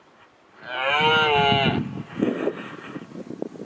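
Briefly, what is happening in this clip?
Red deer stag roaring in the rut.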